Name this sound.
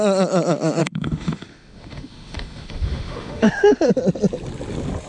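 wind and water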